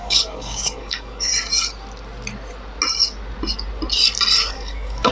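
Noodles slurped and chewed close to the microphone, with a metal fork scraping and clinking on the plate; the loudest fork clink comes near the end.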